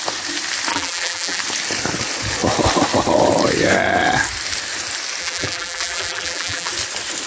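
Chicken wings, peppers and onions sizzling steadily in a pan over a wood-burning stove as rice goes in. About three to four seconds in there is a louder spell of stirring and scraping in the pan.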